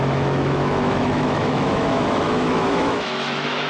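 Drag-racing Chevrolet S-10 pickup's 10-litre engine running at high revs with a steady note, heard from inside the cab. About three seconds in, the sound cuts to the truck heard from trackside, slightly quieter and without the deep low end.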